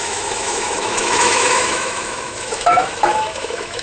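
Chicken stock poured from a stainless saucepan into a stockpot of sautéing onion, celery and carrots: a steady pouring and sizzling that swells about one and a half seconds in, with two short metallic clinks about three seconds in.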